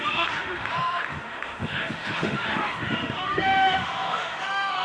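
Several voices shouting and cheering over one another at a lacrosse game, with a sharp crack at the very start.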